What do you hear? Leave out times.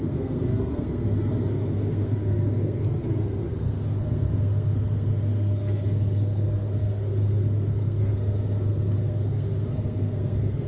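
Cabin noise inside a Bombardier Dash 8 Q400 turboprop on approach with its landing gear down: a steady low drone from its Pratt & Whitney PW150A engines and six-bladed propellers over a rush of airflow.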